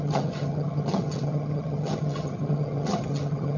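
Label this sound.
knife chopping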